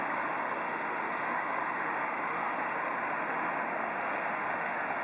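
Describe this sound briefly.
Eurocopter EC 135 twin-turbine helicopter running on the ground with its rotor turning, a loud, steady turbine and rotor noise as it waits at flight idle before lift-off.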